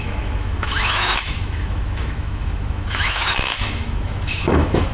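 Cordless drill-driver tightening screws back into a PCP air rifle: two short runs of the motor, each whining up in pitch, about two seconds apart. A short knock near the end.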